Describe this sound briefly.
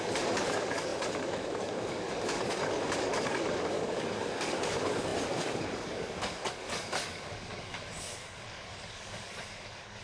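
Locomotive-hauled passenger train, an EU07 electric with its coaches, passing close by.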